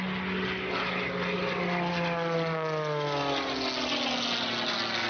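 An MXS aerobatic monoplane's piston engine and propeller running at high power on a fast pass. The note drops in pitch as the plane goes by, loudest about two and a half seconds in, then carries on lower as it climbs away.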